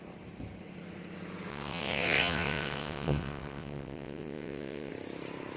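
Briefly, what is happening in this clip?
Motor vehicles passing on a road one at a time.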